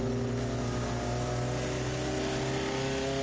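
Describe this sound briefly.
Triumph Spitfire Mk3's 1.3-litre four-cylinder engine heard from inside its cabin, driven at moderate pace with its pitch climbing slowly and stepping at several gear changes, over road and wind noise.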